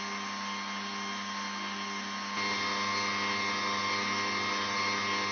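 Electric stand mixer running steadily, its beater turning through a bowl of cake batter, with a steady motor hum and whir. It gets louder about halfway through.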